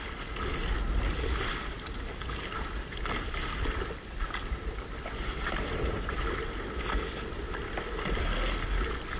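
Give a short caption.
Kayak paddle strokes.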